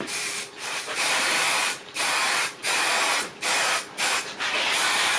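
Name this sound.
spray can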